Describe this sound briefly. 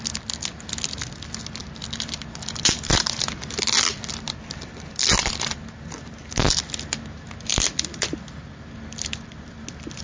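Clear plastic packaging being torn open and crinkled by hand.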